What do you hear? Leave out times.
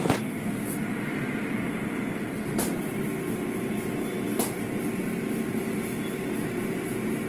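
Automatic tunnel car wash heard from inside the car: a steady mechanical hum and spray of water, with cloth wash strips brushing over the body and scattered sharp knocks.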